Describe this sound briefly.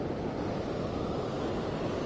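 Ocean surf breaking and washing over a shallow reef, with wind buffeting the microphone.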